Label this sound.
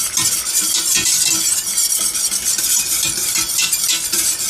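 whisk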